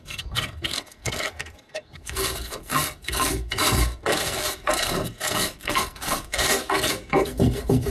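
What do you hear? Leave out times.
Stiff hand brush scrubbing rust and grime off the rusted metal parts of an antique kerosene stove.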